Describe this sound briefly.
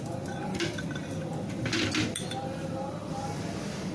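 Crockery and bowls being moved and set down on a kitchen countertop: a handful of separate knocks and clinks.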